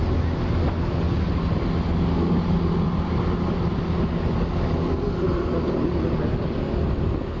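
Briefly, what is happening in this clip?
Motor scooter engine running steadily while riding at cruising speed.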